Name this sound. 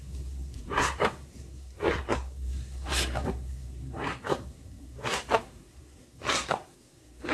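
soap foam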